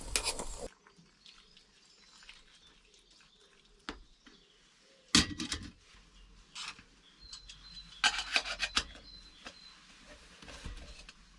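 Spoon scraping and clinking in an aluminium camping cook pot while porridge is made: a loud scrape at the start, then scattered small clicks, a sharp knock about five seconds in and a quick run of clinks around nine seconds.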